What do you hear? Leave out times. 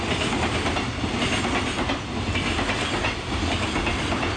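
EF66 electric locomotive and its long container freight train passing.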